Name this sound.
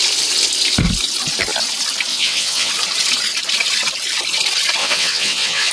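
draining coolant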